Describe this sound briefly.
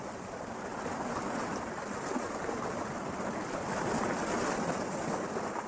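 Water splashing and churning as an osprey beats its wings against the lake surface, rowing ashore with a fish too heavy to lift.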